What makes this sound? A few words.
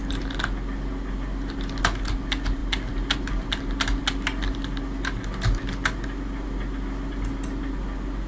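computer keyboard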